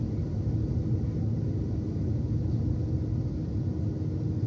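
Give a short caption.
Steady cabin noise inside a Boeing 737-800 on final approach: the low rumble of its CFM56-7B turbofans and the rush of air past the fuselage, with a steady hum running through it.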